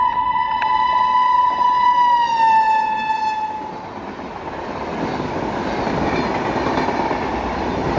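Electric locomotive's horn sounding one long note that drops in pitch about two seconds in as the locomotive passes. It stops about a second later, giving way to the rushing noise of the passenger coaches going by at speed, which grows louder toward the end and then cuts off suddenly.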